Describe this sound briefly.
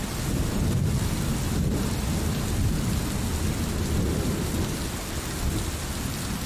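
Thunderstorm: steady rain with thunder rumbling low and continuously, swelling into louder peals several times.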